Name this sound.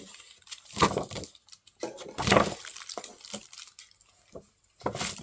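paper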